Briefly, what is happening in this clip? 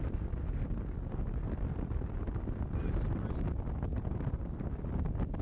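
Wind buffeting the camera's microphone: a loud, steady, gusting rumble.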